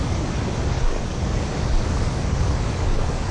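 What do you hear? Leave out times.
Wind buffeting the microphone: a steady rushing noise with an uneven low rumble that swells and drops in gusts.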